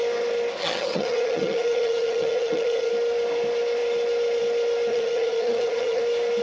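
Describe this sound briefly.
An electric motor running steadily with a high hum and a hiss.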